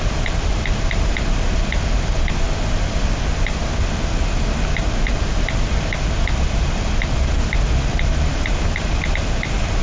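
Key-click sounds of an iPhone's on-screen keyboard as text is typed: short high ticks at an uneven typing pace, with a pause of a couple of seconds near the middle.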